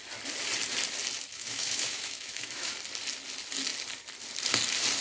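Clear plastic bag crinkling and rustling without a break as it is handled and pulled off a metal letterbox.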